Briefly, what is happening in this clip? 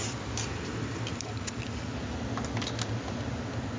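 Handling noise.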